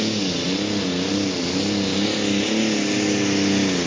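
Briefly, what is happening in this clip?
Turbocharged diesel pulling tractor engine running hard during a pull.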